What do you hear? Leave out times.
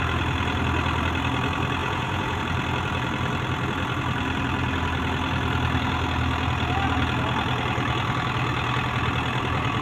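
Tractor diesel engines running steadily under load, moving a heavily loaded sugarcane trolley.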